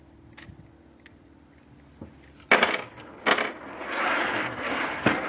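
Spent .44 Special brass cases punched out of a Smith & Wesson 629 revolver's open cylinder with the ejector rod, clattering and rattling onto the table. A few light clicks come first; the clatter starts about two and a half seconds in and is the loudest part.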